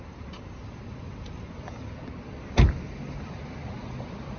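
Car door of a 2014 BMW 428i Convertible shut once about two and a half seconds in, a single heavy thud, over a low steady hum.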